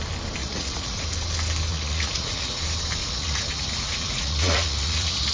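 Water from a garden hose sprayer hissing and splashing as it is forced into a Cuisinart coffee maker and runs out of the bottom, getting louder about four and a half seconds in. The water is being pushed through to flush the machine's water line, which is probably clogged.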